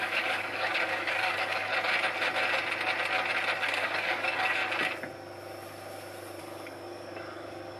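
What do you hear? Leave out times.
Metal lathe running while a thread chaser cuts a thread on a steel sleeve, a dense rasping machining noise.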